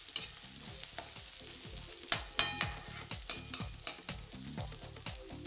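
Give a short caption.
Sliced onions sizzling in hot oil in a wok while a steel ladle stirs and scrapes through them, with scattered clicks and a few ringing knocks of the ladle on the pan. The onions are at the stage of turning soft and translucent.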